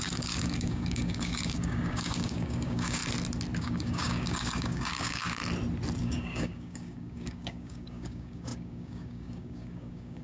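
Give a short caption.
Cats crunching dry kibble.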